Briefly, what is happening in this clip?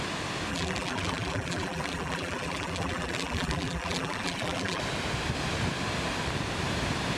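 Tvindefossen, a tall multi-tiered waterfall, pouring steadily: a dense, even rush of falling water with no break or change.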